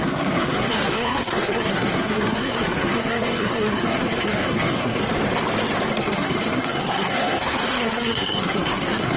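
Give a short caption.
Steady mechanical running of a powered fishing reel hauling in line on a boat.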